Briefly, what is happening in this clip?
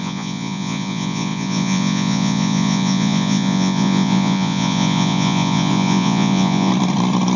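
Engine of a large-scale radio-controlled warbird model running with its propeller spinning as the model taxis.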